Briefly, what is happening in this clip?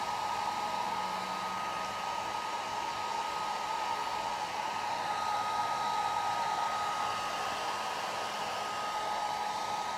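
Hand-held hair dryer running steadily, blowing air close over freshly painted plaster to dry it: an even rush of air with a steady whine from the motor.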